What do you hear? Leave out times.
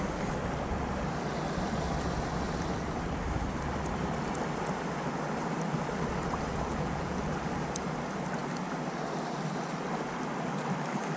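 Wind buffeting the microphone in gusts over a steady wash of river water against a stony bank.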